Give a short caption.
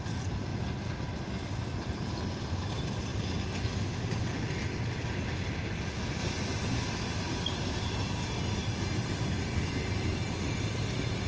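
Passenger coaches rolling slowly past on the track behind a shunting locomotive: a steady rumble of wheels on rails.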